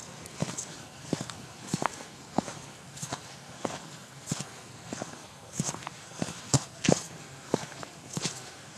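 Footsteps of a person walking at a steady pace in shoes on hard pavement, about one and a half steps a second. A sharp click at the very start is the loudest sound.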